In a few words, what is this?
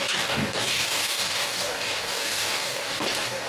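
grass chopper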